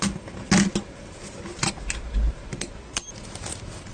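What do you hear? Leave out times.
Clicks, taps and scrapes as a rusted scale model car body is handled and its old paint is scraped off with a metal blade.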